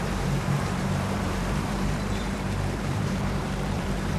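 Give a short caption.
Triple Yamaha outboard motors on a center-console police boat running as it passes close by: a steady low engine hum, shifting pitch a little, over water and wind noise.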